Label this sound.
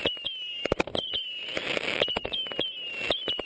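fireworks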